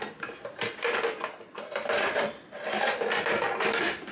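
Hard plastic parts of a water filter pitcher knocking and rattling as the lid is seated and adjusted on the jug, in several clusters of clatter, the busiest near the end.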